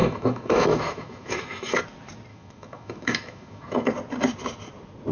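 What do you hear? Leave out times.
Irregular clicks and light knocks of hard plastic being handled, as a phone holder is taken off and repositioned higher for the next round of photos.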